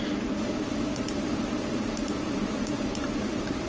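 Computer mouse clicking several times, mostly in quick pairs like double-clicks, faint over a steady low hum.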